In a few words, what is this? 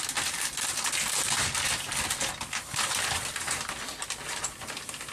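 plastic bag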